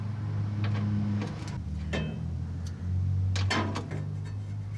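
Handling noise under a pickup truck at the oil drain bolt: a few light clicks and one sharper knock about three and a half seconds in, over a low steady hum.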